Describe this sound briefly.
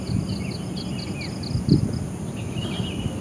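Birds chirping throughout.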